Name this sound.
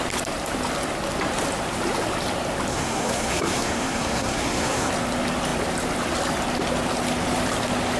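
jet ski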